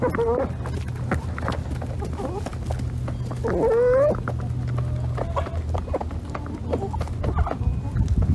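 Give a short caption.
Chickens clucking faintly, with a few drawn-out calls that rise in pitch, among scattered small clicks and knocks.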